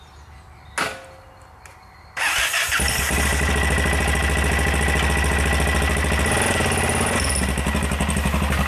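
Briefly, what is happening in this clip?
A single sharp knock.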